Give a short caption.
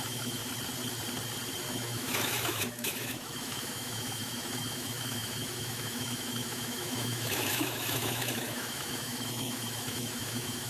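Drill press running steadily with a Forstner bit, boring recesses into laminated Baltic birch plywood, with a few short rougher bursts as the bit cuts into the wood.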